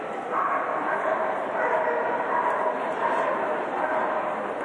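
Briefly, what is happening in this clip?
A dog barking repeatedly as it runs an agility course, over a steady wash of arena crowd noise and voices.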